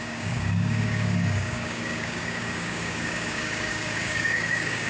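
Parked bus's engine idling, a steady low running that swells briefly about a second in, with a thin steady high whine over it.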